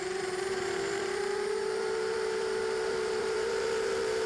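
Four brushless motors and propellers of a QAV250 racing quadcopter, recorded by its onboard camera: a loud, steady whine whose pitch sags slightly at first and rises a little over the next second or two as the throttle changes.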